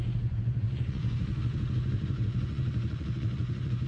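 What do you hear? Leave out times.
Motorcycle engine idling steadily, a constant low hum.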